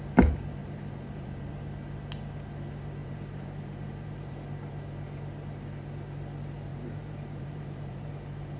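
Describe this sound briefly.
Small plastic toy pieces being handled and fitted together by hand.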